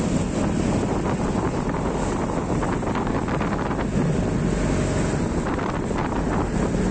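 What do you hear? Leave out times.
A boat under way at sea: steady wind buffeting the microphone over the rush of water along the hull.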